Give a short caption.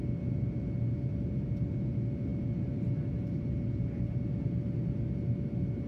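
Cabin noise of a Boeing 787-9 climbing out after takeoff: the GEnx-1B turbofans' steady low roar mixed with airflow past the fuselage, with a steady hum and a fainter, higher tone over it.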